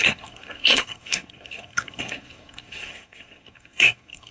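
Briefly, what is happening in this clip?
Close-up mouth sounds of chewing rice and pork intestine, with irregular crunches and sharp wet clicks from biting. A few short louder rustles come from fingers mixing rice on the plate.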